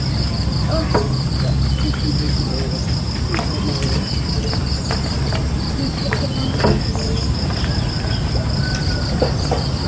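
Insects chirring steadily in a high, pulsing trill, with a couple of short knocks, one about a second in and a louder one about six and a half seconds in.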